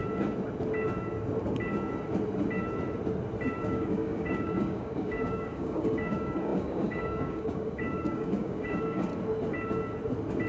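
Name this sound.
passing train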